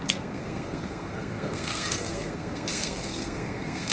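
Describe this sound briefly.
Eating sounds of a hand mixing rice with curry on a steel plate, with wet, squishy mouth sounds: a few sharp smacks and short stretches of hiss.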